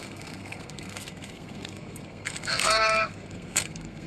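Steady room hum, then a little over halfway through a short, high-pitched vocal sound like an "ooh" lasting under a second, followed by a single click just before the end.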